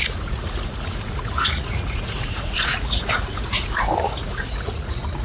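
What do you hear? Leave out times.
Water trickling steadily.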